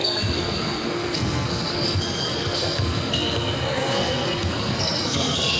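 Basketball play on a wooden hall court: sneakers squeaking in many short high squeals as players cut and stop, over dull thuds of the ball being dribbled.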